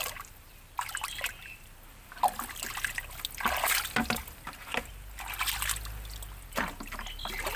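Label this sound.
water splashing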